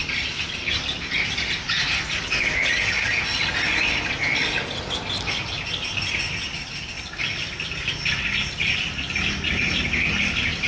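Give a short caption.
A flock of small birds circling overhead, chirping and twittering continuously in a dense, high-pitched chatter.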